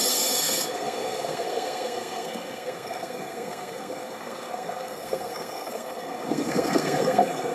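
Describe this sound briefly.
Scuba diver breathing through a regulator, heard underwater.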